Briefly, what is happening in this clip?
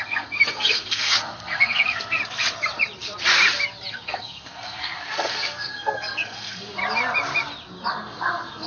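Backyard chickens clucking, with many short, high chirps repeating throughout and a few brief rustling bursts in between.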